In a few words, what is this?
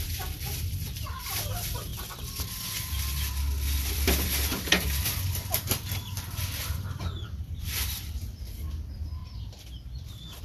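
chicken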